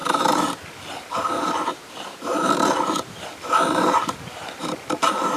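A 1084 carbon-steel Kephart-pattern knife blade shaving down a stick of willow in five long scraping strokes, a little over a second apart, each with a pitched creak of blade on wood.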